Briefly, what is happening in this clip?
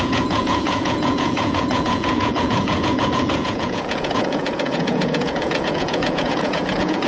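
Inch-and-a-half scale, 7½-inch gauge coal-fired live steam locomotive (a Long Island H-10 2-8-0) running along the track, with a fast, even mechanical clatter from its running gear and wheels.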